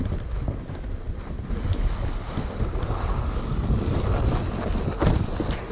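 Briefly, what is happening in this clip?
Wind buffeting the microphone of a fast-moving toboggan on a snow run, over the hiss and scrape of its metal runners on packed snow, with scattered knocks from bumps in the track.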